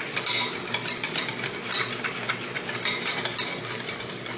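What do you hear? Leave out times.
Wire whisk beating thick gram-flour (besan) batter in a bowl, with frequent irregular clinks of the wires against the bowl's side. The water is being whisked in to give a smooth, lump-free batter.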